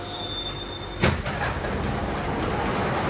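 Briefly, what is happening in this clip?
Alstom NS-93 rubber-tyred metro train running, its traction drive whine falling steadily in pitch as it slows into a station.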